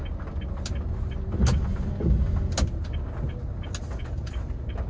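Inside the cabin of a manual Honda Brio, the engine running at low revs and the tyres rumbling as the car pulls away slowly in first gear, with a few sharp clicks.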